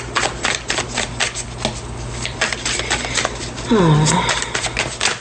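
A deck of tarot cards being shuffled by hand: a rapid, irregular run of crisp card clicks.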